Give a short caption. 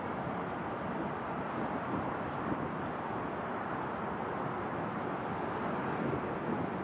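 Diesel switching locomotive running as it moves slowly through the yard with a boxcar: a steady, even engine and rolling noise.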